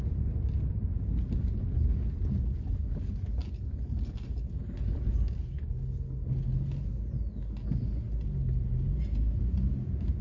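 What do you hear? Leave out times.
A car driving on a rough, patched road, heard from inside the cabin: steady engine and tyre rumble, with scattered light knocks and rattles as it goes over the uneven surface.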